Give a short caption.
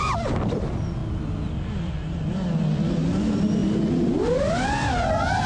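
FPV quadcopter's brushless motors whining with throttle.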